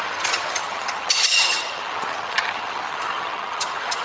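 Steel square-tube legs and bolted steel plates of a homemade clamp knocking and clinking as they are moved and fitted together, with a louder double clank about one and a half seconds in that rings briefly.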